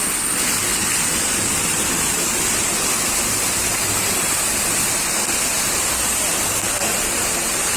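Fountain water splashing steadily as its spouts pour into a stone basin.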